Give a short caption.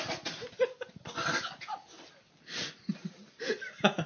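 A person coughing and gagging on a mouthful of dry ground cinnamon. Breathy coughs and puffs come first.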